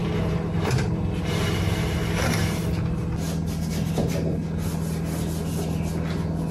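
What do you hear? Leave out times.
A cloth rubbing along a metal telescopic slide rail as it is wiped clean.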